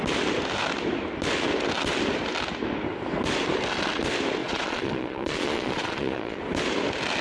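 Fireworks display bursting overhead: sharp bangs at irregular intervals, about one a second, over a continuous background haze.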